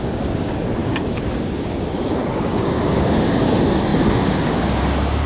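Sea surf breaking and washing up the beach, swelling louder midway, with wind buffeting the microphone.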